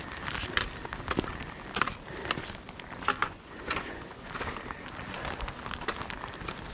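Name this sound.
footsteps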